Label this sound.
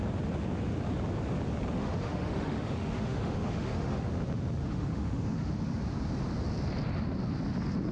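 wind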